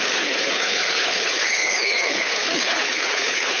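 Studio audience applauding and laughing: a steady, rain-like wash of clapping with faint voices in it.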